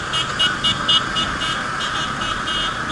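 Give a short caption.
Motorcycle engine under way, climbing in pitch as it accelerates, holding high revs.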